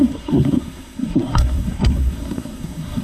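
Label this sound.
water splash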